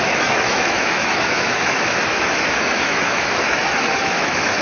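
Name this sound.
applause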